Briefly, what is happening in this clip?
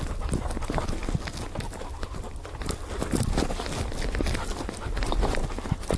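A search-and-rescue dog moving about while searching, picked up by the microphone on its own wearable harness. Irregular clicks, scrapes and footfalls sit over a steady low rumble, with no barking.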